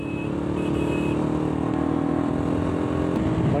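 Motorcycle engine running at a steady cruise with wind and road noise, getting gradually louder.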